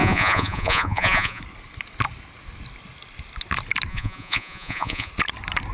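River water splashing and gurgling against a camera held at the surface of a fast, rocky river, with a louder rush of water from about half a second to one and a half seconds in and scattered sharp splashes and clicks after. Near the end the camera dips underwater.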